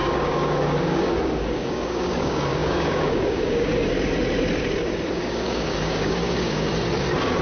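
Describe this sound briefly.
Hud-son HFE30 portable bandsaw mill's engine running steadily.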